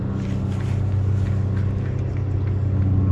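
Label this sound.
puppy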